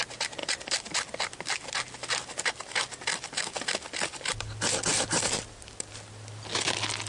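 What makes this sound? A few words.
fire steel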